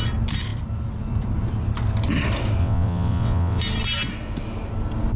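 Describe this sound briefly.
White wire closet shelving clattering and clinking as it is picked up and handled.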